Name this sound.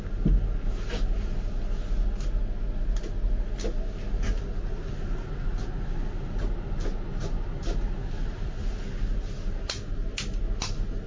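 hum and clicks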